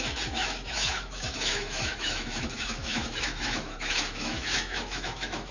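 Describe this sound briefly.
Putty knife scraping residue off a clay brick wall in quick, repeated rasping strokes, cleaning the brick surface before tiling.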